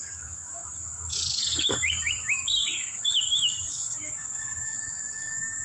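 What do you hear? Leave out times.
Rural outdoor ambience: a steady high-pitched insect drone with a softer pulsing insect call beneath it. Birds call over it.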